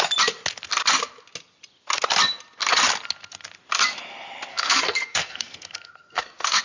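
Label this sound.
rifle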